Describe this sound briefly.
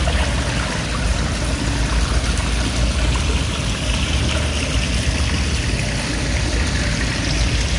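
Small garden waterfall spilling over stones into a goldfish pond: a steady trickling, splashing flow of water.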